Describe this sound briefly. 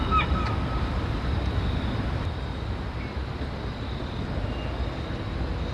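Bull elk bugling.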